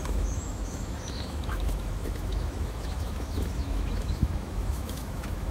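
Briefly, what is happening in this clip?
A white domestic duck quacking quietly, over a steady low rumble.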